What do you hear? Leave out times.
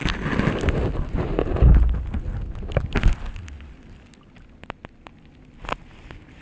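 Rustling and knocking of a handheld phone being moved.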